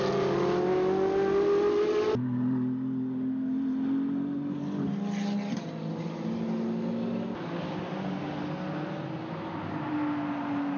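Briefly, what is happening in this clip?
Ferrari 296 Challenge race cars' twin-turbo 120° V6 engines running hard on track over several passes. The engine note climbs steeply under acceleration and steps down between gears.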